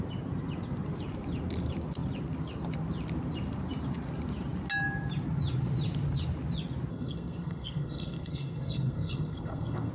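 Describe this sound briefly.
Chickens and other birds calling over and over, with a steady low outdoor hum.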